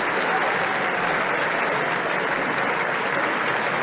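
Large theatre audience applauding in a dense, steady ovation, with voices calling out among the clapping.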